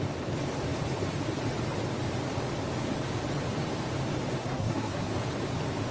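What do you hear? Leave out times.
Rocky mountain stream rushing and splashing over boulders in small cascades, a steady, unbroken rush of water.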